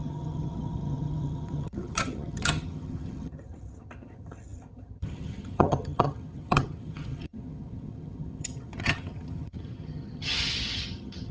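Household handling sounds from several short clips cut together: scattered sharp clicks and knocks over a low room hum, and a hiss lasting about a second near the end.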